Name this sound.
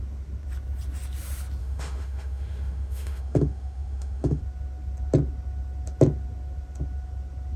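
finger tapping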